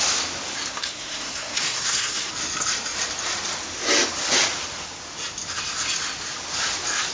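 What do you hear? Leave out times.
Light handling noises at a table.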